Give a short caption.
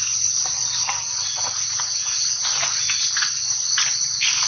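Steady high-pitched chorus of insects droning in the background, with scattered short rustles and taps.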